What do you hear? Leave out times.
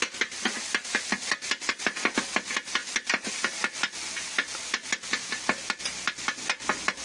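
Kefta and tomato pieces sizzling on a hot flat griddle.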